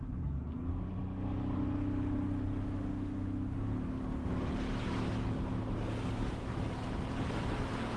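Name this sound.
boat engine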